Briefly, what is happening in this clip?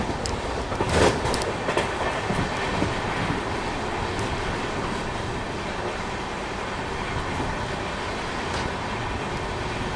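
Passenger express train running at speed, heard from beside its coaches: a steady rumble of wheels on the track with scattered clicks.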